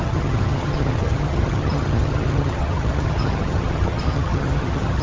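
Steady outdoor background noise: a low rumble with a hiss over it, and faint, short high chirps every second or so.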